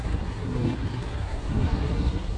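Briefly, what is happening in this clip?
Wind buffeting the microphone of a camera riding along on a moving bicycle: a loud, uneven rumble, with road noise from the ride.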